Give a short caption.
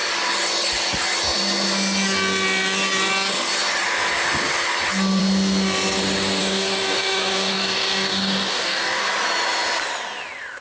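Bosch 12 V cordless edge router with an 8 mm round-over bit running and cutting a radius along the edge of an oak tabletop.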